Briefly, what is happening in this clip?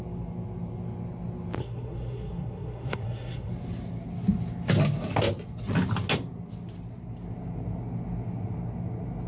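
Steady low mechanical hum with a couple of light clicks.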